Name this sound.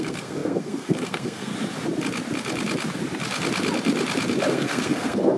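inline skates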